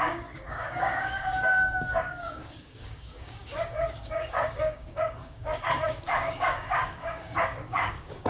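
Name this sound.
rooster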